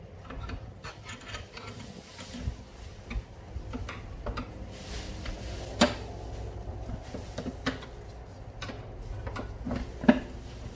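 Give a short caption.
Flat-tip screwdriver prying and scraping at the metal cover plate of an X-ray tube housing, with irregular sharp clicks, light knocks and rubbing as the plate and its parts are worked loose.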